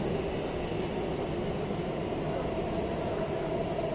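Interior rumble of a C851E metro train running on the North-East Line, heard from inside the passenger car. A steady mid-pitched whine comes in about three seconds in over the rumble.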